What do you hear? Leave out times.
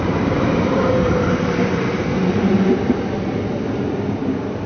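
NS SLT Sprinter electric multiple unit pulling away and accelerating past the platform. Its electric traction drive whines, one tone climbing quickly to a steady high pitch and another rising slowly, over growing rolling noise.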